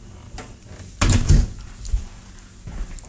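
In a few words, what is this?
microwave door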